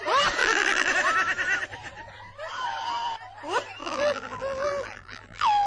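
People laughing loudly, with a burst of rapid, pulsing laughter from about half a second in, more laughing and calling after, and a high-pitched falling squeal just before the end.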